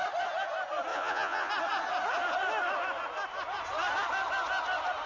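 Laugh track added in the edit: many voices laughing and snickering together in a dense, overlapping layer, starting to fade near the end.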